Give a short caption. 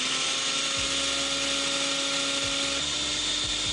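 Countertop blender motor grinding granulated erythritol into powder.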